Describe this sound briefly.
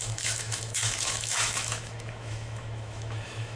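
Foil trading-card pack wrapper crinkling and rustling as it is handled.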